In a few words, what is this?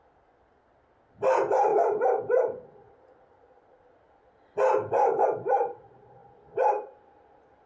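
dog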